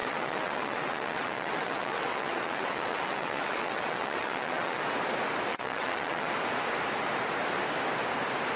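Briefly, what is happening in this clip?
Heavy rain falling steadily on leafy trees, an even rushing hiss that holds without change.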